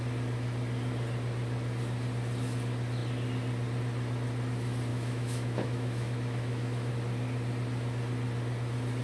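Steady low electrical hum over a faint hiss, like a running motor or fan, with one faint tap about five and a half seconds in.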